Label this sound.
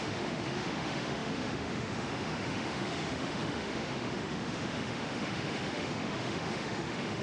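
freight train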